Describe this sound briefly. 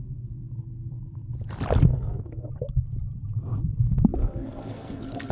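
Muffled underwater sound of a dog paddling: a steady low rumble of moving water, broken by sharp knocks and brief splashy swishes now and then as it strokes.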